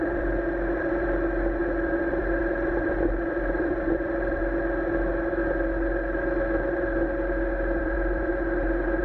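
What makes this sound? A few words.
motorcycle engine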